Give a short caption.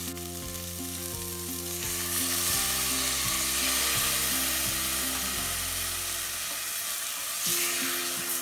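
Chopped onion and string beans sizzling in a hot stainless steel pot as they are stirred with a wooden spoon, with a few light knocks of the spoon against the pot.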